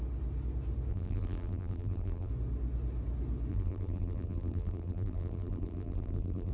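Tractor-trailer's diesel engine running steadily while driving, heard from inside the cab: a loud, low, steady drone with a fast, even pulse.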